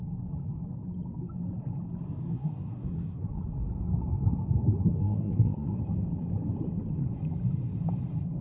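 Scuba diver breathing through a regulator underwater: two hissing inhalations about five seconds apart over a steady low rumble.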